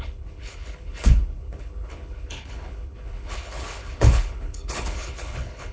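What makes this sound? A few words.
knocking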